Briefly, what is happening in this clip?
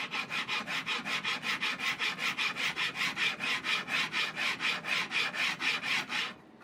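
Fret ends on a Stelling banjo neck being filed with a fret-edge bevel file held in a block.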